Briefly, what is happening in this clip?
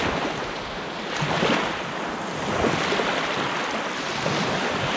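Small Gulf of Mexico waves breaking and washing up a sandy beach.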